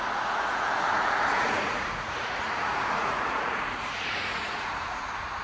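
A steady rushing noise that swells and eases over a few seconds, with a faint low hum beneath it.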